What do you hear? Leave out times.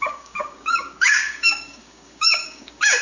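Two-week-old Chinook puppies squealing and whining, many short high-pitched yelps in rapid clusters.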